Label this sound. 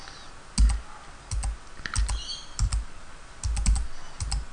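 computer keyboard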